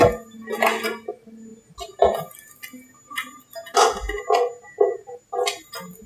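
Clear PVC tubes being pushed onto the plastic non-return valves under a chemical dispenser: a series of short, irregular plastic clicks and taps, the strongest a little past halfway.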